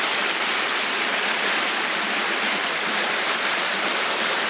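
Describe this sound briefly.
A shallow stream rushing over flat rock ledges and small cascades: a steady, even sound of running water.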